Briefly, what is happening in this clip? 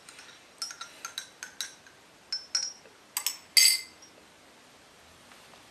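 Teaspoon stirring in a china cup, clinking lightly against its side again and again.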